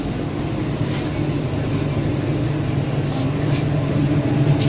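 Supermarket ambience: a steady low hum with a few faint clicks.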